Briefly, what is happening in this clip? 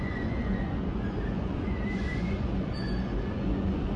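Melbourne High Capacity Metro Train running past the platform: a steady loud rumble of wheels on rail, with short high-pitched wheel squeals coming and going.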